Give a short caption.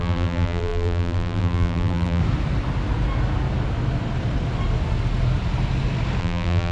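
City street traffic: motor vehicle engines running, with a steady low rumble.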